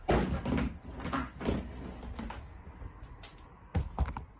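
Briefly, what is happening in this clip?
Household handling noises from a wooden wardrobe and a plastic laundry basket being moved.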